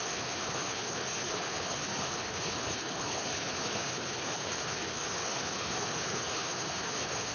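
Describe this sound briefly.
Waterfall pouring in thin sheets down a rock face and splashing into a pool below, a steady, unbroken rush of water.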